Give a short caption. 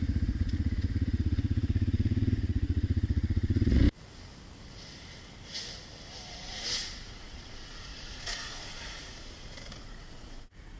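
Dirt bike engine running hard over a rough trail.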